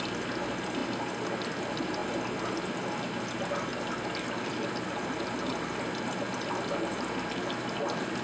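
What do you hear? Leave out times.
Aquarium filtration water trickling and bubbling steadily, with many small pops and drips.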